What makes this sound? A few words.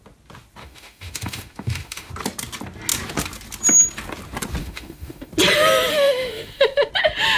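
dog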